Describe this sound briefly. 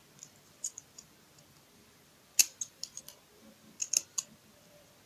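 Steel scissors snipping ribbon into a leaf shape: faint, sharp snips, some single and some in quick clusters of two or three.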